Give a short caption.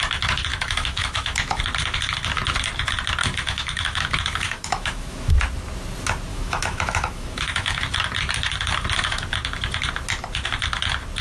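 Typing on an Anne Pro keyboard with lubed Cherry MX Red linear switches on 62 g springs and DSA Hyperfuse ABS keycaps: a fast, steady run of keystrokes with a few short pauses.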